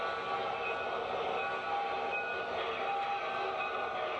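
Model steam locomotive running: a steady noise with short, high squealing tones at several pitches scattered through it.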